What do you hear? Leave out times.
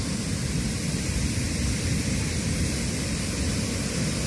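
Heavy surf breaking steadily on a beach in high waves, heard as a continuous deep rush, mixed with wind rumbling on the microphone.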